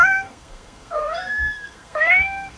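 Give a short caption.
Kitten mewing over and over.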